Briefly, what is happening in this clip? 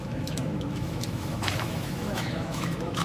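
Steady low background rumble with faint voices and a few soft clicks; no gunshots are heard.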